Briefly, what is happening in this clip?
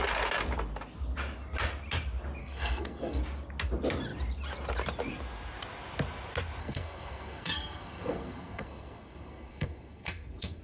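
Walnuts being cracked with a small hammer on a wooden stump: sharp cracks and knocks at irregular intervals, often two or three in quick succession.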